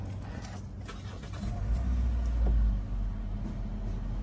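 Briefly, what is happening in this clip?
Toyota Wish's 1.8-litre four-cylinder engine idling at about 1000 rpm, heard from inside the cabin as a steady low hum.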